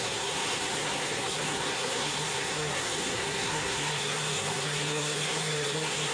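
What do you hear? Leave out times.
Candy front-loading washing machine spinning steadily: a constant motor whine and hum over an even rushing hiss.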